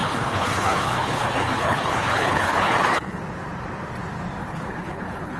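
A car on the move, heard from inside it: a steady rush of road and wind noise. About two and a half seconds in it cuts off and gives way to a quieter, steady low hum of slow traffic.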